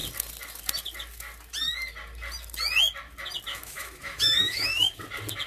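Small finches calling in a breeding aviary: several loud rising whistled calls, with short repeated chirps between them. A few light knocks and rustles come from handling among the grass.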